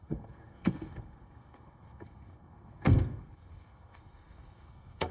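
Knocks and clunks from handling a metal ammo can used as a fire box, with one much heavier clunk about two and a half seconds in.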